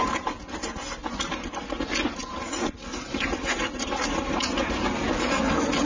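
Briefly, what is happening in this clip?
Close-up eating sounds: glass noodles slurped and chewed.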